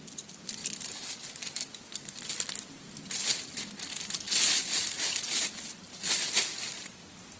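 Plastic packaging crinkling and rustling as it is handled, in irregular bursts, the loudest about four and a half and six and a half seconds in.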